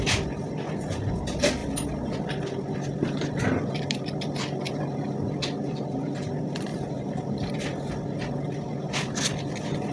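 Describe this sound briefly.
Scattered light clicks and taps of a screwdriver and small screws being handled, over a steady low background hum.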